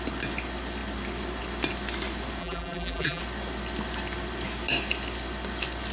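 A few short sharp clicks of a metal fork against a plastic bowl as pasta is picked up, over near-silent room tone; the loudest comes about five seconds in.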